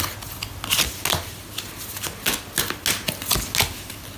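Oracle cards being handled and laid down on a spread: a scatter of short, faint card clicks and slides.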